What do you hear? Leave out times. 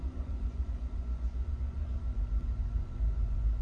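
Autosan Sancity M12LF city bus on the move, heard from the driver's cab: a steady low engine and road rumble with a thin constant whine. The engine note rises and falls a little as the bus speeds up and slows.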